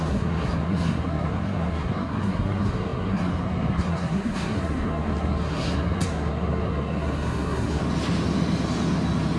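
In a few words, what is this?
machine hum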